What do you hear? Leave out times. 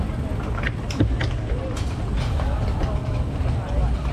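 Steady low rumble of wind and road noise on a GoPro camera rolling in a slow-moving pack of road cyclists. Background voices of riders and onlookers talk over it, and scattered sharp clicks come from the bikes.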